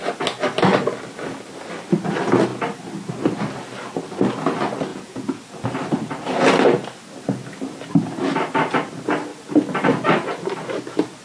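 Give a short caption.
Cardboard box being opened by hand: packing tape pulled off and the flaps bent back, with rustling, scraping and knocks of cardboard in irregular bursts.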